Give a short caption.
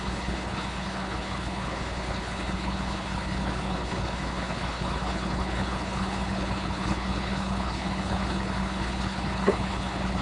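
Utility truck engine running at a steady idle.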